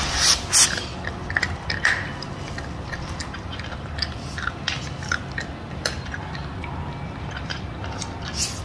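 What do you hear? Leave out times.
A Yorkie puppy chewing and crunching a snack close to the microphone.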